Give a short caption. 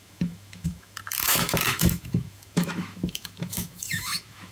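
Handling noises of jute twine and sticky tape on a tabletop.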